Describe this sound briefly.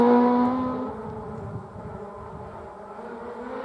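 Autobianchi A112 hillclimb car's four-cylinder engine revving hard, its pitch held high and dropping in steps at the gear changes.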